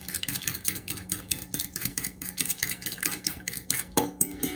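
Metal fork whisking egg and milk in a ceramic bowl, clinking quickly and evenly against the bowl, then stopping near the end.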